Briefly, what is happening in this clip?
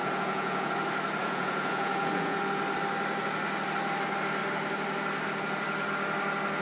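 5-axis CNC wood router's spindle running steadily while its cutter mills a round wooden workpiece: several steady whining tones over a noisy cutting hiss.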